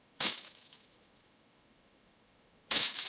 Sound effects > Natural elements and explosions
Leaf shot
steping on leaves Recorded with zoom H2n, edited with RX